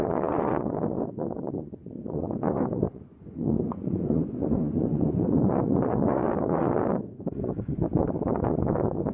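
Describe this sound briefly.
Wind buffeting the camera's microphone in gusts: a loud, rushing noise that surges and eases, dropping off briefly a few times.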